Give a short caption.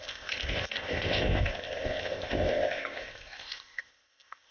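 Water sloshing and splashing around an action camera as it moves at and under the sea surface, muffled by the waterproof housing, with several sharp knocks.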